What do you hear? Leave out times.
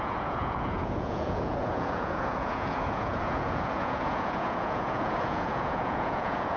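Road traffic of lorries and cars driving past.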